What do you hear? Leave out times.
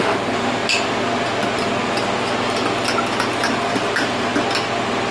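Metal spoon clinking against a ceramic mug in light, irregular ticks while stirring powdered chicken gravy mix into a little broth to dissolve it without lumps.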